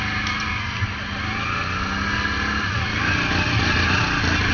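Can-Am ATV engine running at low revs, fairly steady with small rises and falls, a little louder near the end.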